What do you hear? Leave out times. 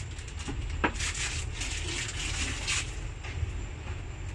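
Crockery and cutlery clinking and knocking lightly and irregularly.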